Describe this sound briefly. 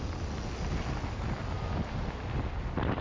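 Wind buffeting an action camera's microphone as a mountain bike rolls fast downhill, mixed with tyre noise on dirt.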